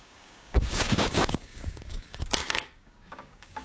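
Rustling and crackling handling noise from clothing rubbing against a clip-on lapel microphone as the wearer moves, in irregular bursts starting about a second in, with a second loud burst about two and a half seconds in.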